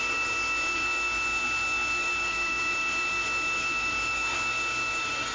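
Pulsed TIG welding arc on stainless steel burning steadily: a continuous even hiss over a low hum, with a thin high tone that drops out near the end.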